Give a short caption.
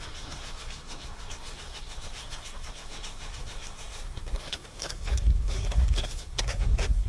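Wind buffeting the microphone outdoors, with light footsteps on grass.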